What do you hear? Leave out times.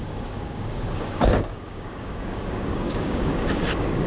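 Car driving, with steady engine and road rumble heard from inside the cabin.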